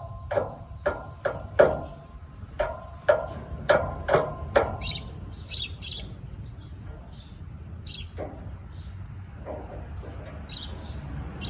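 Hen pecking at the ground close to the microphone: a quick run of sharp taps, about two a second, for the first five seconds. High bird chirps follow through the rest.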